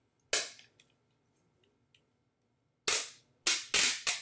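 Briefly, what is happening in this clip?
Sharp snapping cracks, about seven, from a pink plastic craft item being worked in both hands.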